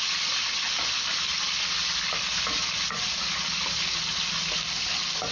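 Cooking oil sizzling steadily in a frying pan as food fries, with a few light clicks of a utensil against the pan.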